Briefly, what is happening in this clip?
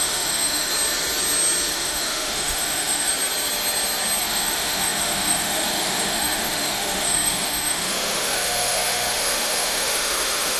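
Deenkee cordless stick vacuum's motor spinning up to a steady high whine.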